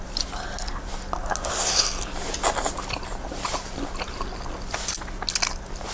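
Close-up eating sounds of spaghetti in sausage sauce: wet chewing, slurping of noodle strands and small mouth clicks, with one sharper click a little past four and a half seconds in, over a faint steady low hum.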